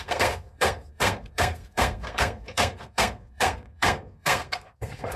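Hammer blows on a car's bare steel body at the sill, struck in a steady rhythm of about two and a half a second, each with a short metallic ring, stopping about four and a half seconds in.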